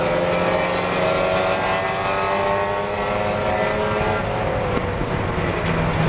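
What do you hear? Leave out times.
Spec Miata race car's four-cylinder engine under hard racing load, heard from inside the car.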